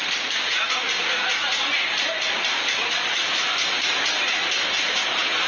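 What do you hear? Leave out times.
Boondi batter sizzling as it drips through a perforated ladle into hot oil: a steady frying hiss.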